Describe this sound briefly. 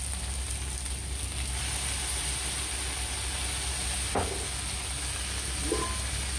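Whole shell-on shrimp sizzling in a hot wok.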